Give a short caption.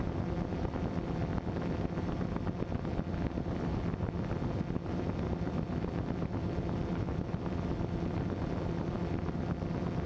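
An FPV drone's motors and propellers running steadily, recorded close up: a constant hum with several held tones over a rushing noise. No separate firework bangs stand out.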